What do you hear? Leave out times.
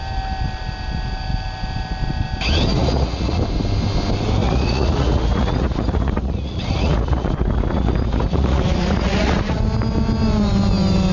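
Quadcopter drone's electric motors and propellers starting up.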